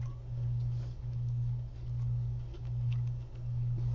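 A steady low hum, dipping slightly about once a second, with faint scattered clicks and mouth noises from a man eating sour candy.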